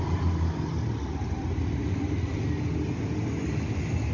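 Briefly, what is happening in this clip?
City bus diesel engines running as the buses pull away and drive through street traffic, over a steady traffic rumble.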